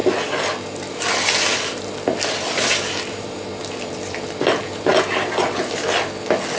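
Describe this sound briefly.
A metal spoon stirring thick, airy cottage-cheese batter in a plastic bowl: an uneven run of soft swishes and scrapes.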